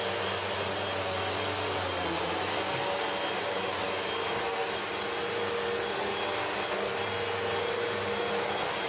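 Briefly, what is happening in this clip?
Upright bagless vacuum cleaner running steadily as it is pushed back and forth over a rug, with a thin steady whine over the motor's rush and the level swelling and easing slightly with the strokes.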